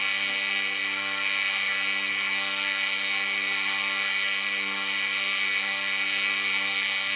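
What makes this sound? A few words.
TIG welding arc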